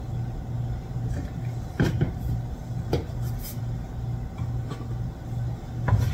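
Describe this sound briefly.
Workbench handling sounds.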